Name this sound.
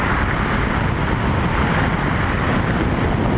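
wind noise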